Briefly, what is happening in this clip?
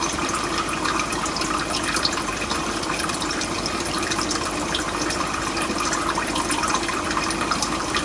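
Aquarium water trickling and bubbling steadily, with many tiny drips and pops throughout.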